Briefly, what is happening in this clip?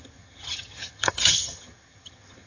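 Scattered clicks, knocks and rustles of hand work with pliers on a dirt bike's handlebar grip.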